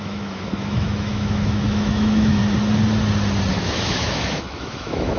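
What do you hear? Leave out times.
Four-wheel-drive expedition truck driving through floodwater toward the microphone: its engine hums steadily and grows louder, under the hiss and splash of muddy water thrown up by the wheels.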